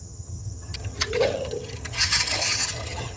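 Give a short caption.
Small die-cast toy car handled in the fingers: a few sharp little clicks.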